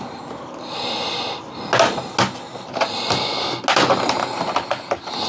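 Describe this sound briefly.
Hand work on the plastic underside of an Acer laptop.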